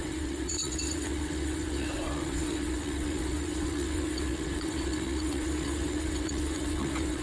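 Steady machine hum with a low, evenly pulsing drone beneath it, and a brief cluster of metallic clinks about a second in.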